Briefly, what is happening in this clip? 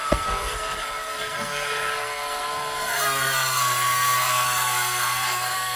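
Dremel rotary tool whining at a steady high speed.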